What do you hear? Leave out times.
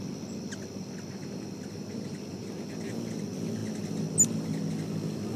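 Steady, faint high trilling of an outdoor insect chorus.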